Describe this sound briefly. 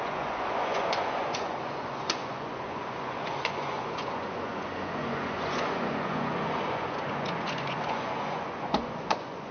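Camera handling noise: dense crackling, rubbing and knocks as the camcorder is moved and fumbled by hand.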